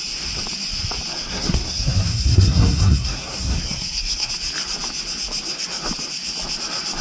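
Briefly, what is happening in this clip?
A steady high-pitched insect chorus from the scrub.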